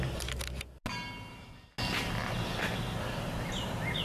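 A low steady hum with a few light clicks, cut off abruptly by a short quieter stretch. Then steady outdoor background noise, with small birds chirping near the end.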